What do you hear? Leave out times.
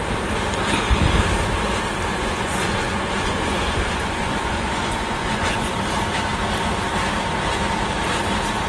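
Handling sounds of plastic floral tubes being set into a plastic rack.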